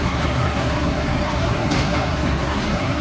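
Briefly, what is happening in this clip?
Karaage chicken pieces coated in egg and potato starch deep-frying in a wok of hot oil: a steady, busy sizzling and bubbling, with a steady low hum underneath. A couple of brief light knocks stand out.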